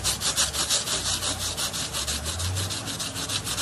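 A cotton pad is rubbed quickly back and forth over a steel nail stamping plate, wiping polish off it in a fast, even run of scrubbing strokes.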